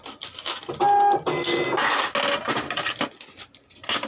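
Small clicks and clatter of gold rings being handled over a plastic display tray, with a brief held tone about a second in and a louder burst of clatter just after it.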